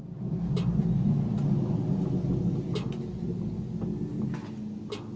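Skateboard wheels rolling on a concrete sidewalk: a steady low rumble that builds about half a second in and eases off near the end, with three sharp clacks about two seconds apart.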